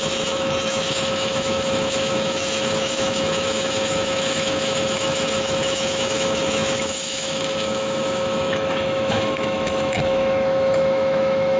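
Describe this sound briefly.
Stick-welding arc on stainless steel crackling and hissing steadily as the electrode burns during a vertical-up cover pass, over a steady hum.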